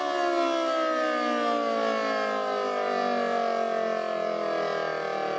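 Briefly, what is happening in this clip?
Federal Model 2T two-tone electromechanical fire siren sounding its steady alert signal.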